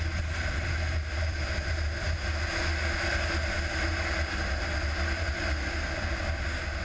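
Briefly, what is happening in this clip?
Polaris racing snowmobile's two-stroke engine running hard at a steady high rev at speed, with wind buffeting the helmet-mounted microphone.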